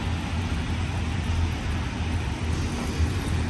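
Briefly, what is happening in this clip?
Steady road traffic noise: an even low rumble with no distinct events.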